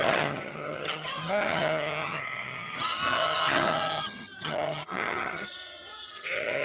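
Ewes and young lambs bleating, many calls overlapping at different pitches, with a short lull a little past the middle.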